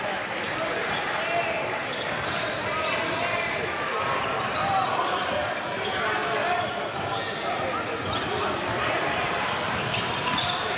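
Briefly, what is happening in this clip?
Basketball game in a large gym: a ball bouncing on the hardwood court amid players' footwork, over steady crowd chatter and shouts that echo in the hall.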